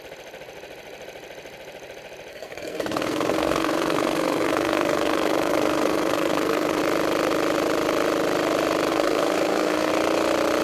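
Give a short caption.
Racing kart engines idling steadily.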